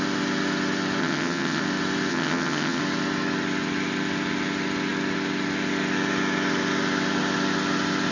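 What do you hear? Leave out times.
Engine-driven inflator fan running steadily, blowing cold air into a hot air balloon envelope during cold inflation.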